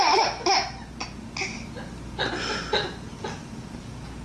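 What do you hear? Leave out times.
A baby laughing.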